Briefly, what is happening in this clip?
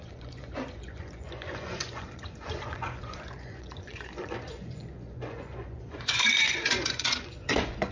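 A cocktail is strained from a copper shaker through a fine-mesh strainer into a glass of ice, with liquid pouring and dripping. Sharp clinks of glass and metal come through.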